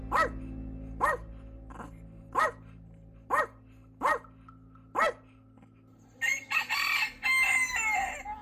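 A puppy yapping: about eight short, high barks a little under a second apart. About six and a half seconds in, a rooster crows once for about two seconds, its pitch falling at the end.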